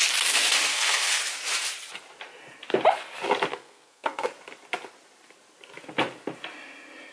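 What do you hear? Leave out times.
Clear plastic shrink wrap being peeled and pulled off a MacBook Pro's cardboard box, crinkling and crackling in irregular bursts.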